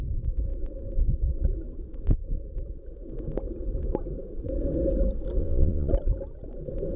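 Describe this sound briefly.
Muffled underwater rumble and sloshing of water against a camera held just below the surface, dull and deep with nothing bright above it, with a few scattered clicks and a faint steady high whine.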